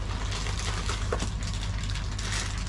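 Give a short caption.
Unboxing handling.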